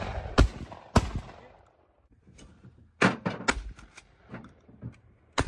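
Shotguns firing at aerial targets, about six shots in quick pairs: two in the first second and a half, two a little past three seconds, and two near the end, the early shots trailing a short echo.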